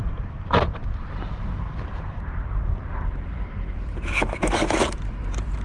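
Impact sockets being handled in a plastic case, with a short scraping rattle midway and clicks as a socket is pulled from its holder. Wind rumbles on the microphone throughout.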